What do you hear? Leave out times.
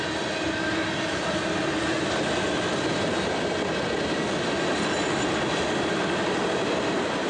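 A mixed freight train's cars rolling steadily past: the continuous rumble and rattle of steel wheels on the rails, with steady ringing tones running through it.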